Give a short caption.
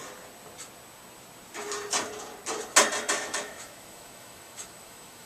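Parrotlet clambering on the wire cage bars with its feet and beak, making clusters of clicks and metal rattles in several bouts. It avoids perching and hangs on the cage sides for support.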